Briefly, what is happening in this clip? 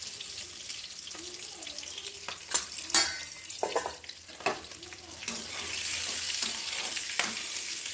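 Hot oil sizzling steadily around whole boiled eggs frying in a kadhai, just sprinkled with turmeric and red chilli powder.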